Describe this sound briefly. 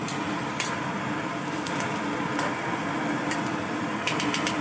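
Chicken pieces frying in oil in a metal wok, with a metal spatula scraping and clinking against the pan as they are stirred and turned, over a steady low hum.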